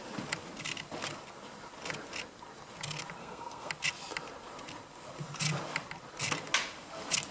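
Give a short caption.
Footsteps and clothing rustle of a person walking through empty corridors, with soft irregular clicks, scuffs and rustles from handling the camera.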